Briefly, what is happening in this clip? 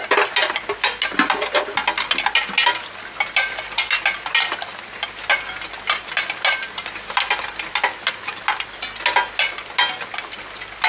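Dense, irregular clicking and ticking: many small sharp taps following one another unevenly, with brief lulls, and no steady tone beneath.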